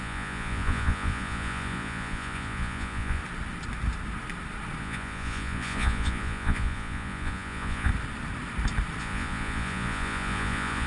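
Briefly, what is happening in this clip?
Mountain bike riding along a dirt trail, heard from a camera mounted on the rider or bike: a steady rush of wind and tyre noise with frequent knocks and rattles as the bike goes over bumps.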